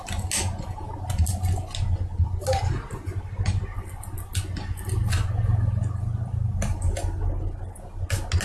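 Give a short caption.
Scattered sharp clicks and taps of fingers and a small metal cover plate on the MacBook Pro's aluminium case as the plate over the trackpad is fitted back on, with low, dull handling bumps underneath.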